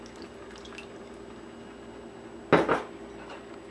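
Condensed chicken noodle soup sliding from a bowl into a pot of hot soup with faint wet drips, then two loud clinks against the pot close together about three seconds in.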